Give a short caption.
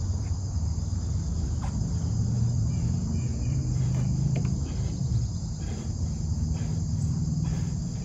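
Steady high-pitched chorus of insects, crickets.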